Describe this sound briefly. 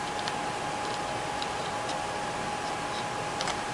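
Jigsaw puzzle pieces being handled and set into place, giving a few scattered light clicks at irregular intervals over a steady background hiss and a faint constant high tone.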